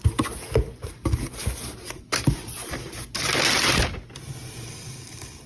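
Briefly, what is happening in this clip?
Cardboard shipping box being handled and opened by hand: a string of knocks and scrapes from the flaps and contents.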